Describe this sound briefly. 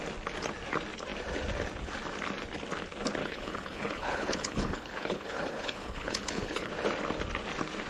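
Mountain bike climbing a stony dirt road: tyres crunching and clattering over loose rocks, with the rider breathing hard.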